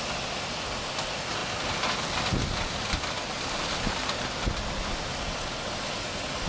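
Heavy rain pouring steadily, with a few short low thumps.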